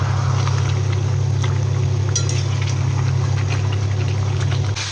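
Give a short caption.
Marinated chicken pieces frying in ghee and oil in a kadai: a steady sizzle with a few sharp crackles over a steady low hum.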